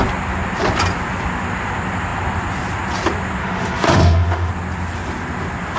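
Clattering and knocking of tools and plastic bins being moved about inside a trailer's metal underbody toolbox, with one loud clank about three and a half seconds in. A steady low hum runs underneath.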